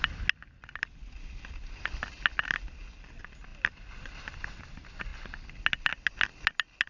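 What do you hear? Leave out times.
Skis sliding and scraping over groomed, packed snow during a downhill run, with wind rumbling on the microphone and many short sharp clicks and scrapes throughout.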